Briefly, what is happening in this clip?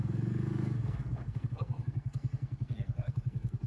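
Side-by-side UTV's small engine running.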